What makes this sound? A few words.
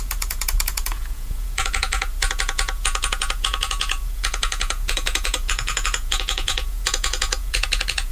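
mechanical keyboard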